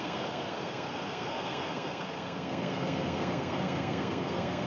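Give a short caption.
Floatplane's propeller engine and airflow heard from inside the cabin in cruising flight.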